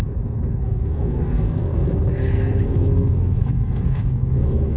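Steady low rumble of a car driving along a road, heard from inside the cabin: engine and tyre noise with no sudden events.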